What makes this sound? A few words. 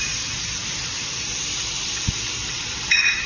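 glass bottles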